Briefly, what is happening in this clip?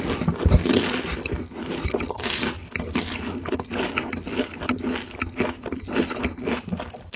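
Close-miked mukbang eating: a big mouthful of cheese-sauce-coated fried food crunching and being chewed, with wet mouth sounds. The sound starts abruptly and the crunching crackles on without a break.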